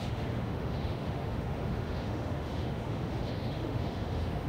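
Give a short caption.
Outdoor background noise: a steady low rumble with scattered faint, short high chirps.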